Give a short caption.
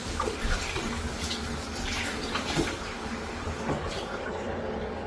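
Kitchen faucet running into a sink while dried chiles are rinsed by hand under the stream, with small irregular splashes as the water hits the hands and chiles.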